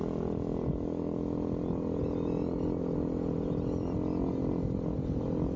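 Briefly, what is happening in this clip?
Motorcycle engine running on the move, with a low rush of wind over the microphone.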